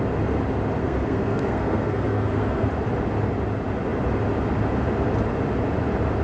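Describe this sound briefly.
Airliner cabin noise in flight: a steady roar of jet engines and rushing air, with a constant low hum underneath.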